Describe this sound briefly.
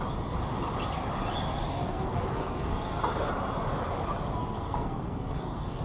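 Small electric RC cars racing, their motors whining in short rising and falling pitches over a steady rushing noise.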